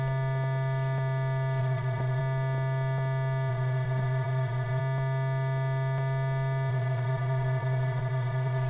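Steady electrical hum with several fainter steady tones above it and faint scattered ticks: the background noise of an old film soundtrack transfer.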